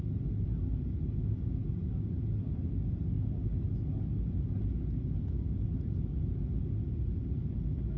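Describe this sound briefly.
Steady low rumble of a Boeing 737-800's cabin on descent to land, heard from a window seat over the wing: the CFM56 engines and the airflow over the fuselage.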